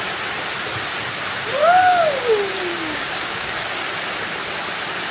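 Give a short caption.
Waterfall cascading down rock ledges, a steady rush of water.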